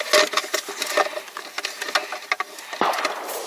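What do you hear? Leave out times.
Clicks and knocks of a battery being fitted into a motorized spinning-wing duck decoy.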